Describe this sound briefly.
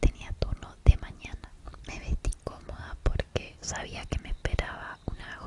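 A woman whispering close to the microphone, with many short, sharp clicks all through it.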